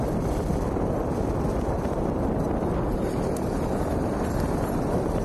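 Wind buffeting a phone microphone, a loud, steady rumbling rush with no clear hoofbeats standing out.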